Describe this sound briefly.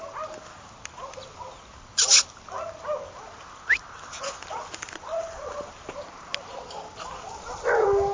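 A dog whining and yelping with excitement.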